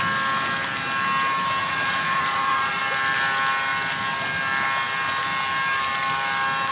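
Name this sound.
waves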